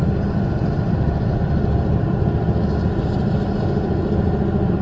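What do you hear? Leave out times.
Steady low rumble, heard from inside a stopped car's cabin, of a slow train of Alaska Railroad Difco side-dump cars rolling across a road crossing.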